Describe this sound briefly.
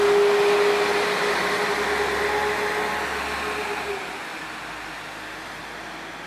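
Transport for Wales Class 197 CAF Civity diesel multiple unit running past and away.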